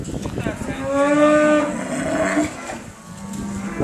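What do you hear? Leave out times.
Cattle mooing repeatedly, a string of long calls from several animals at different pitches.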